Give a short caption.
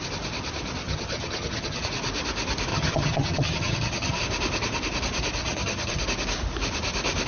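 Prismacolor coloured pencil rubbing on paper in faint, continuous shading strokes, with a few soft ticks.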